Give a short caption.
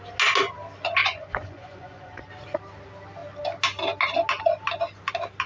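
Scattered light clicks and taps at a cooking pot while a spoonful of garam masala is added to the curry.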